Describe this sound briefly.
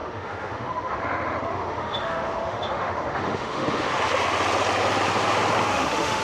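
Honda XL650V Transalp's V-twin engine running at a steady pace on a dirt track, with wind and tyre noise.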